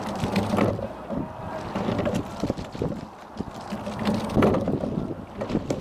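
Single scull being rowed: a loud knock at each stroke, twice, about four seconds apart, over water noise along the hull and wind on the microphone.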